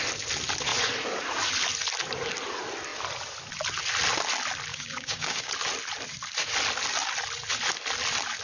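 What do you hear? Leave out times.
Hands crumbling a dry, dusty block into a basin of water: a continuous crunching and crackling of the breaking block, with grit and wet crumbs splashing and trickling into the water.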